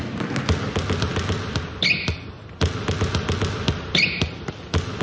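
Basketballs bouncing on a hardwood gym floor in a quick, busy patter, with a short high sneaker squeak about every two seconds.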